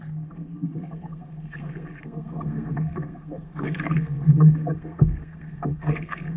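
Canoe paddles dipping and pulling through lake water, with irregular splashes and water moving along the hull, over a steady low hum.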